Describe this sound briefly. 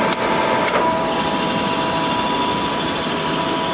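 Large Lodge & Shipley engine lathe running under power: a steady mechanical drone from its drive and gearing, with two steady whining tones.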